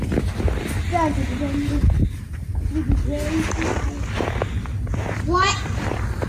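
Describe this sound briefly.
Footsteps walking through snow, irregular soft steps, with children's voices heard faintly in the background.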